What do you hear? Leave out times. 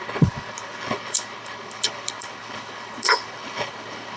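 Scattered small metallic clicks and ticks as a bolt, nut and ball bearing of a homemade linear slide bearing assembly are handled and taken apart by hand.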